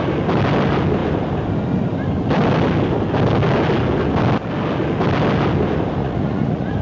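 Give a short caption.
Steady din of battle: explosions and gunfire, with many sharp cracks in quick succession.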